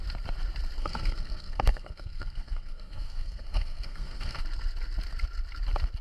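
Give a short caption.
Mountain bike descending a rocky downhill course at speed: wind buffeting the microphone as a steady low rumble, with tyres rolling over rock and dirt and frequent sharp knocks and rattles as the bike hits rocks.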